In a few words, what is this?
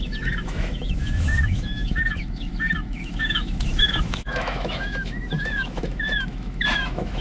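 quail chick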